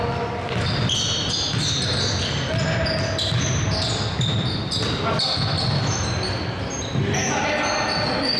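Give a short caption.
Basketball game in a large gym: a basketball bouncing on the hardwood floor, sneakers squeaking, and players' voices calling out, all echoing in the hall.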